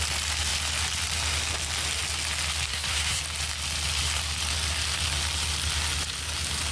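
King fish (vanjaram) steaks in a masala coating, shallow-frying in sesame oil on their second side: a steady sizzle of bubbling oil, with a steady low hum underneath.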